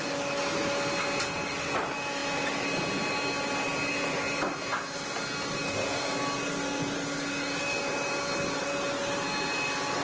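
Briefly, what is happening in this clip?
An air blower running steadily with a whine, blasting dust and debris out of a stone-wall opening where a rotted wooden lintel was removed.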